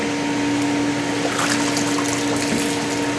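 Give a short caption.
Steady hum of the rehabilitation tank room's water pumps and filtration, several steady tones over a rushing noise.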